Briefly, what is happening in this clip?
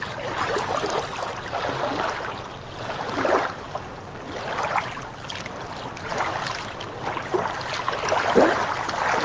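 Small waves lapping and sloshing against shoreline rocks in calm sea water.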